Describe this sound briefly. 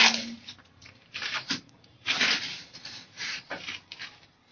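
A mason's trowel scraping wet cement mortar in short, quick strokes while a ceramic squat toilet pan is bedded and levelled.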